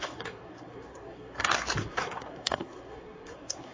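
Plastic anti-static bag crinkling in a short burst of rustles about midway, followed by a couple of sharp clicks and light ticks as an Asus RTX 3050 graphics card is handled.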